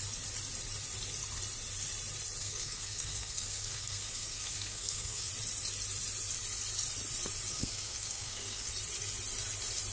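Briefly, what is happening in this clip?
Sliced onions sizzling in hot oil in a pressure cooker: a steady high hiss.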